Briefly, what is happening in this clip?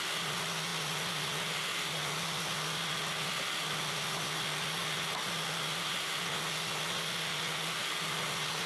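Electric case trimmer motor and its vacuum running together on a reloading press, a loud, steady whir while brass cases are sized and trimmed.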